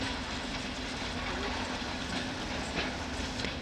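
ED4M electric multiple unit running as it departs the station: a steady rumble with a constant low hum and a few wheel clicks near the end.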